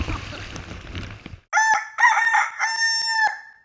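Rushing water and wind noise that cuts off suddenly about one and a half seconds in, followed by a rooster crowing once: two short notes and a longer final one.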